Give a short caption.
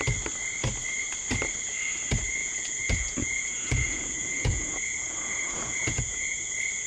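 Tropical rainforest animal chorus.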